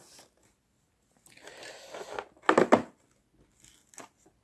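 A cardboard advent calendar door is torn open and a tube of body lotion is pulled out. There is a soft rustle, then two short, sharp tearing sounds just before three seconds in, and a faint click near the end.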